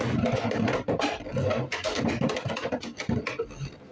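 Beyblade X spinning top skidding and rattling around a plastic stadium bowl just after launch, with rapid irregular clicks and scrapes. The clicks thin out and fade near the end as the top slows and settles.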